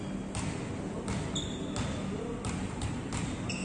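Volleyballs being struck and bouncing on a hard sports-hall floor, a sharp smack about every 0.7 seconds, with two short sneaker squeaks on the court.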